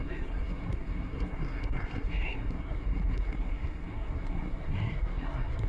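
Steady low rumble of road and engine noise inside a vehicle's cabin, with faint voice sounds about one and a half seconds in and again near the end.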